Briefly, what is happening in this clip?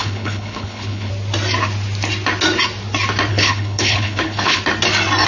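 Steel spatula scraping and clicking against a frying pan while stirring whole spices being tempered in hot mustard oil, with a light sizzle underneath.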